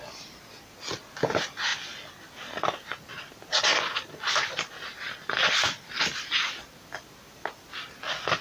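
Soft, irregular rustles and taps of a book's paper pages being handled and turned.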